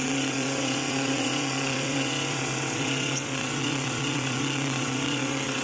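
Mixer grinder's motor running steadily at speed with a smooth, even hum, on a freshly fitted bush. The rasping kharkhar noise from the old cut bush is gone, leaving only the motor's own running sound. It is switched off near the end, and the sound drops suddenly.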